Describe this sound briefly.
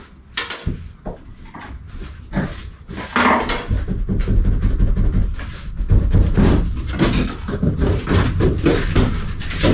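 Hand demolition noise: a fixture being pried and wrenched loose.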